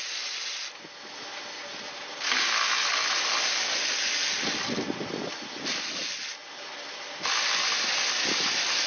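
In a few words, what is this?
power tool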